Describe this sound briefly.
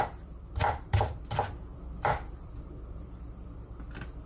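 Chef's knife julienning carrots on a wooden cutting board.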